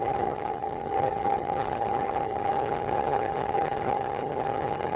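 Overvolted 500 W motor of an E300 electric scooter running at speed, a steady high whine rising slightly in pitch, with wind rushing over the microphone.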